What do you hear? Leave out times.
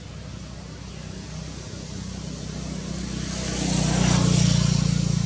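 A motor vehicle's engine passing by.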